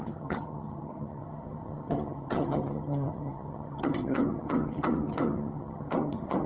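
Sharp knocks and clacks: a few scattered ones, then a quick irregular run of them, two to three a second, over the last three seconds, over a low steady background.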